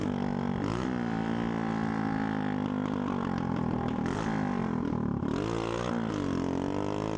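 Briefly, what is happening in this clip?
Small motorcycle engine with a cut-down ('cerradão') exhaust, loud, ridden on the road.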